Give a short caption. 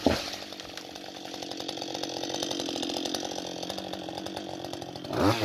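Husqvarna 560XP II two-stroke chainsaw running.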